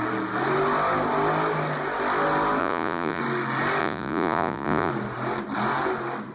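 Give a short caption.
Monster truck engine revving hard in a freestyle run, its pitch climbing and falling again and again as the throttle is blipped and held.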